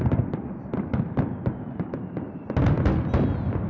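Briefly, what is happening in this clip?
Aerial fireworks display.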